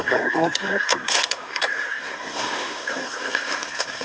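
Geese honking on the field, with a cluster of sharp clicks about a second in from a shotgun being handled.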